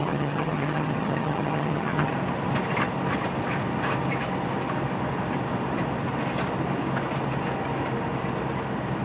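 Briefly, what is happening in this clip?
Semi-truck engine droning steadily at highway speed, heard inside the cab over tyre and road noise, with light rattles.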